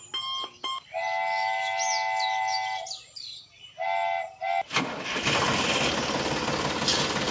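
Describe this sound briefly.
A vehicle engine runs steadily.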